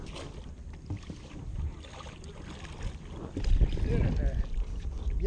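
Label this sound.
wind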